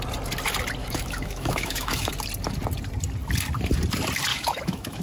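Water lapping and trickling against a fiberglass boat hull, with many small irregular splashes and ticks.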